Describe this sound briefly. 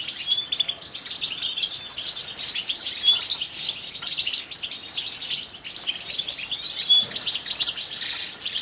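A dense chorus of many small aviary finches chirping and twittering without a break, calls overlapping throughout.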